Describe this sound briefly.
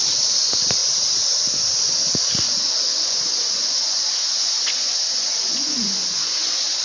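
Steady, high-pitched chorus of insects such as crickets, shrill and unbroken, with light rustling of leaves and a few faint short chirps beneath it.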